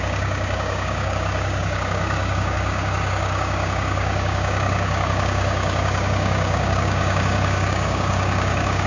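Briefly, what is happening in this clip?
Tractor engine idling steadily with an even low chug.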